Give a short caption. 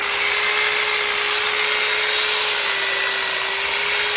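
Electric hedge trimmer running steadily as it trims a hedge.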